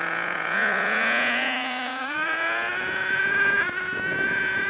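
HPI Savage XL's K5.9 big-block nitro engine revving as the truck accelerates away, a high-pitched buzzing whine that climbs in pitch in steps over the first couple of seconds, then holds high.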